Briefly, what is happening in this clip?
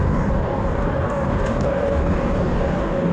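Road traffic rumbling over a bridge.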